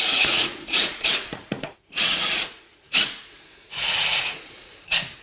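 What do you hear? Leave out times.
Cordless impact driver driving screws through a toilet flange into the subfloor.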